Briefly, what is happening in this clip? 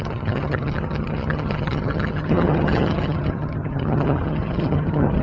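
Wind buffeting the microphone of a moving bicycle, with road rumble and small rattles from the tyres on the pavement.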